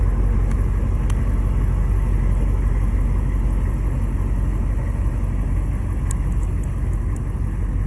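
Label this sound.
vehicle engine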